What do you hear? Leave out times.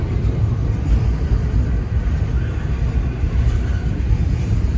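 Double-stack intermodal container cars rolling past.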